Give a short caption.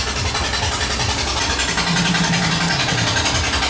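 Steady low rumble of an idling engine.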